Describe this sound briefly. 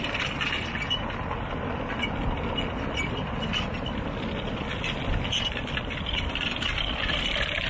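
Ride noise from a moving bicycle on city streets: the bike clinking and rattling over the road surface.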